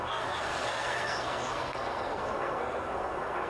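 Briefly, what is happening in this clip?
Steady open-air wash of wind and water.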